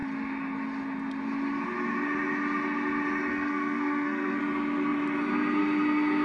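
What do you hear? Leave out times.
The sound system of an MTH One Gauge Big Boy model steam locomotive plays a long, held steam whistle through its upgraded speaker.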